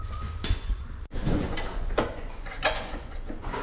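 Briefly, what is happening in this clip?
Scattered metal clanks and knocks of a long pry bar levering at the lower control arm's ball joint on a Peugeot 206, the joint stuck tight in the knuckle, over a steady low rumble.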